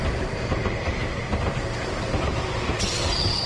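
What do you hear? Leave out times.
Enoden electric train passing close by, its wheels rumbling on the rails.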